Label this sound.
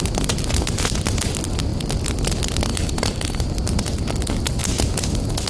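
crackle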